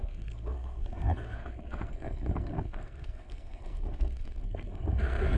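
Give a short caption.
Underwater sound at a speargun-mounted camera: a steady low water rush with many small clicks and knocks as a speared dentex is gripped and handled along the gun's shaft.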